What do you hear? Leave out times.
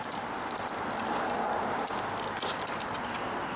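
Small plastic tricycle wheels rolling over rough asphalt.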